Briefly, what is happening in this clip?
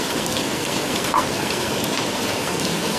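Steady rain-like hiss with short water-drop plinks scattered irregularly through it, a dozen or more.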